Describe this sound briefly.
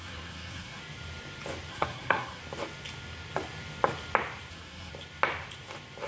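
Metal spoon and fork clicking and scraping against each other and the plate as rice is scooped up and eaten, about ten sharp, irregular clicks over a steady low hum.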